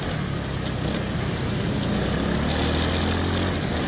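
Honda Scoopy 110cc scooter's single-cylinder four-stroke engine running while riding through traffic, with steady wind noise on the microphone. The low engine hum eases briefly near the start and comes back strongly about two seconds in.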